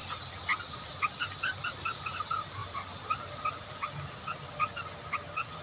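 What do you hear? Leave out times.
Steady high-pitched insect drone.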